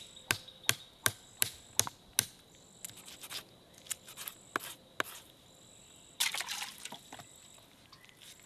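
Knife chopping an armadillo carcass into pieces on a wooden stump: a quick run of sharp knocks, about three a second, then a few slower strikes and a short rasping cut a little later. Insects trill on and off.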